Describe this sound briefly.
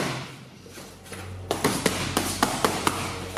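Boxing gloves striking focus mitts in pad work: sharp smacks in quick combinations.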